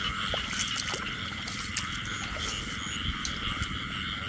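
Many paddy frogs calling together in a dense, continuous chorus, the breeding-season calling of frogs in a flooded rice field.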